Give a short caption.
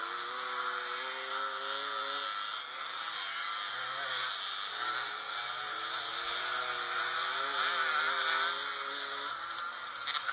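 Small two-stroke motorcycle engine, heard from the rider's seat, revving up and dropping back over and over as the bike is ridden round an off-road course, with other bikes' engines close by.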